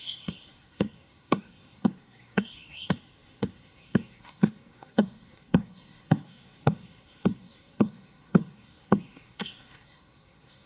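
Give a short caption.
A hand-held stone pounding a wooden stake into soft earth.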